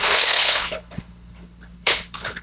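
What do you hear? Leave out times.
A window with horizontal blinds being opened by hand.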